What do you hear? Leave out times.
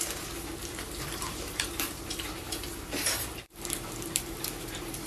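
Close-up eating sounds: wet chewing and lip smacking with scattered small clicks and crunches from eating crisp fried chicken by hand.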